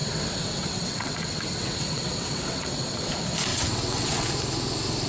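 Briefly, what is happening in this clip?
A steady high insect drone runs on, with crackling rustles of leaves and snapping stems as wild greens are picked by hand from the undergrowth.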